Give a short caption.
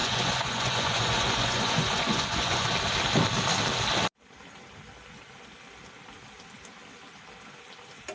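Coconut-milk fish stew boiling hard in a wok, a loud steady bubbling hiss.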